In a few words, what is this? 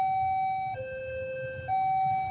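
crossing siren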